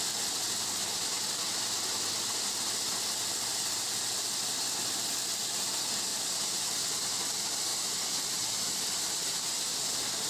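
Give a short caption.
Belarus 510 tractor's four-cylinder diesel engine running steadily under load, belt-driving a wheat thresher, mixed with the thresher's continuous rushing noise.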